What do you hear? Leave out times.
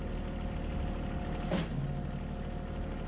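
Compact tractor's engine idling steadily.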